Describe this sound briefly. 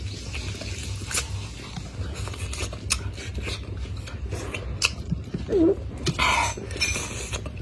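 A person chewing and biting into chunks of fresh pineapple, with wet mouth clicks and a few louder bursts of chewing noise, over a steady low hum.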